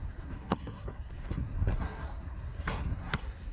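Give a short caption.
Gusty wind rumbling on a head-mounted action camera's microphone, with irregular sharp knocks of a basketball bouncing on an outdoor hard court.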